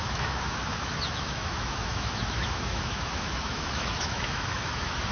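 Steady outdoor background noise at a ball field, mostly a low rumble, with a few faint ticks and no speech.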